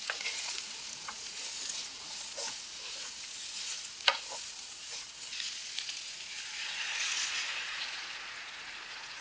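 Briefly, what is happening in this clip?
Chicken and sliced onion sizzling in oil in a frying pan while being stir-fried, the wooden spatula clicking and scraping against the pan many times.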